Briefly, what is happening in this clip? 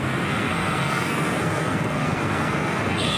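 Steady rushing road and traffic noise from riding along in a moving vehicle, with other vehicles passing on the road.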